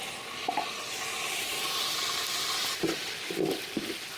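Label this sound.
frying food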